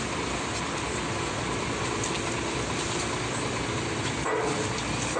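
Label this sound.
ambient noise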